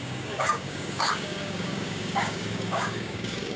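A dog barking about five times, in short separate barks, over the steady low running of a motorcycle engine.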